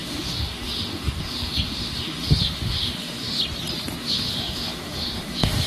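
Appaloosa horse's hooves thudding softly on sand footing as it moves around on a lunge line, with heavier footfalls about two and a half seconds in and again near the end. Birds chirp over it.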